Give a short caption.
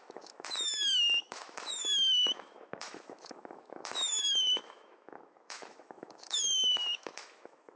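Fireworks display: bangs and crackling bursts.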